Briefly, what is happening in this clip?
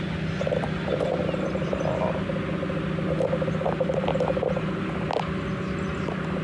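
Railroad grade-crossing warning bell ringing steadily over the low rumble of a passenger train moving away.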